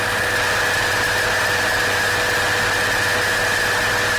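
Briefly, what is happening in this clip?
Gyroplane in flight: its engine and propeller run with a steady drone at a constant pitch, mixed with rushing wind noise on the externally mounted microphone.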